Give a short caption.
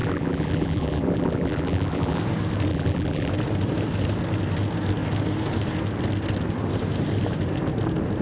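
Steady wind rush on the microphone and road noise of a road bicycle riding at a steady pace, with a few faint swells of passing motor traffic.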